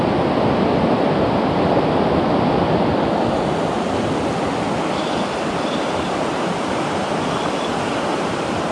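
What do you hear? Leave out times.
Steady rush of a trout river's running water, an even unbroken noise with no changes.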